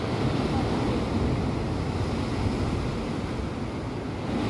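Sea surf washing against a rocky lava shore, a steady rushing, with wind buffeting the microphone.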